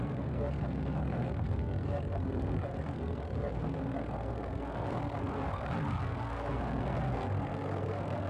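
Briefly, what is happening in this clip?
Dense layered sound collage: a steady low drone like a propeller aircraft, with garbled voices and wavering tones over it, switching abruptly several times.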